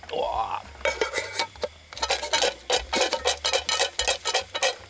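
Popcorn kernels popping fast inside a lidded metal camping pot on a gas stove, an irregular run of sharp pops rattling against the pot. It starts about half a second in and dies down near the end.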